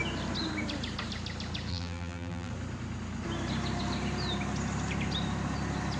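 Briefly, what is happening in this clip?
Small birds chirping and twittering in quick, repeated notes over the steady drone of a tractor engine.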